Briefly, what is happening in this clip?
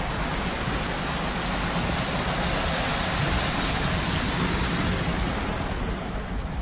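Water rushing and churning into a concrete box.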